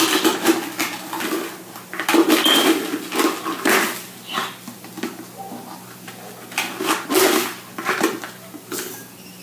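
Brown sugar being scooped and measured out of a plastic container and bag: irregular plastic scrapes, rustles and taps of a measuring cup, with a few sharper knocks.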